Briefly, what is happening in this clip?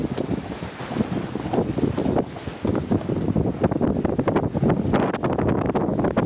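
Off-road vehicle driving over a loose rocky lakebed: a steady running noise with constant rattling and clicking from the stones and the vehicle jolting over them, with wind buffeting the microphone.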